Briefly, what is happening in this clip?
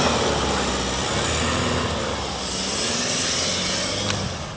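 Opel Astra G estate's engine revving up and down as the car pulls away and slides sideways on packed snow, its wheels spinning. The engine is loudest as it pulls off and fades as the car moves away.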